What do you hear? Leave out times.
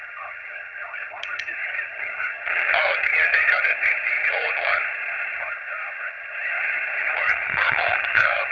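Single-sideband voice of a distant amateur station on the 20-metre band, coming through the Xiegu X6100 transceiver's small speaker. The speech is thin and tinny over band hiss.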